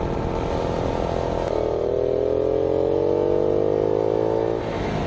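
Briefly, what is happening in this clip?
Honda Monkey Z50J's small single-cylinder four-stroke engine pulling the bike along.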